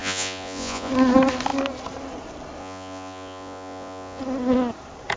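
A flying insect buzzing past the microphone twice: a longer pass about half a second in and a shorter one near the end. A brief rustle comes near the start and a sharp click near the end.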